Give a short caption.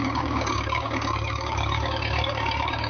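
Ford New Holland 6640 tractor's diesel engine running steadily while the tractor drives, with a rattle over the low engine hum.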